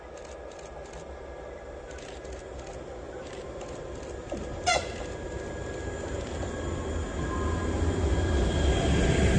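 Škoda EJ575 electric multiple unit approaching, its running noise and steady electric whine growing louder. A brief, sharp squeak comes about four and a half seconds in.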